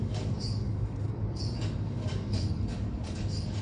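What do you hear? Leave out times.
Steady road and engine rumble heard from inside a moving car.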